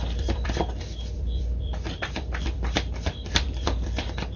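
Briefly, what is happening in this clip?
Tarot cards being shuffled and handled: a run of irregular, quick soft clicks and flicks, over a steady low hum.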